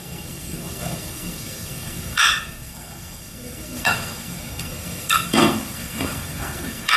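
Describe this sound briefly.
Raw chicken pieces going into a stainless-steel pot of frying onion masala: a dozen or more separate clinks and knocks of the glass bowl and spoon against the steel pot, spaced irregularly, over a faint sizzle.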